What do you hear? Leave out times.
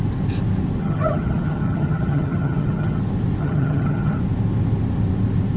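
Small dog whining while being tickled with chopsticks.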